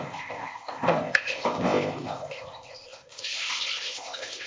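Water pouring and splashing over a puppy being bathed, heaviest in the second half.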